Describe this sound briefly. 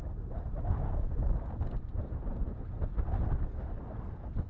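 Wind buffeting the microphone: a loud, uneven low rumble, over choppy sea water.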